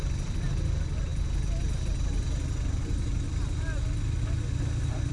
Hambleden, Henley-on-Thames, UK - Jaguar, Ferrari and Classic cars behind the pub.
The lovely hamlet of Hambledon in Oxfordshire played host today to a classic car meet in the recreation field behind the pub. There were Jaguars, Ferraris Aston Martins Triumphs and many more. I walked around the show ground with the Sony M10 and built in mics, it is unedited.